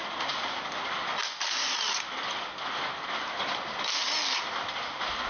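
Cordless ratchet run in two short bursts, about a second and a half and four seconds in, turning out bolts that hold the engine's coolant crossover pipe.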